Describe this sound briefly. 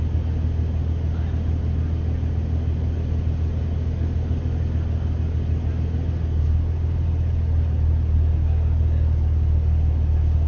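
Toyota Tacoma's engine idling with a steady low rumble.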